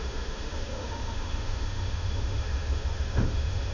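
Drive mechanism of a cable-hung lift bed running steadily as the bed is raised, with one short knock about three and a half seconds in.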